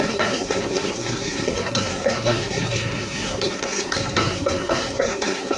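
A metal spoon stirs rice flour into hot syrup in a steel pot, scraping and clicking against the pot about three times a second. The quick stirring keeps the flour from forming lumps as the arisa pitha dough comes together.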